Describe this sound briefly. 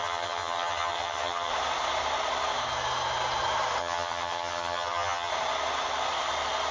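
Hydraulic pump of a ScaleART RC truck's Palfinger loading crane running steadily as the crane slews and lifts a pallet, a continuous mechanical whir with a low hum that comes and goes.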